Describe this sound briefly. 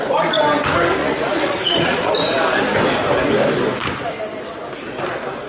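Voices of players and people courtside in a gymnasium.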